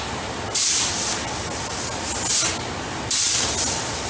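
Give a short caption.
Shovel scooping and tossing loose wheat.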